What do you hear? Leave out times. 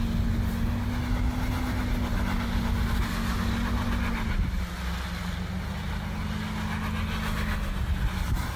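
Vehicle engine running at low speed as it crawls over a rocky wadi bed, with knocks and thumps from the tyres and body on the rocks.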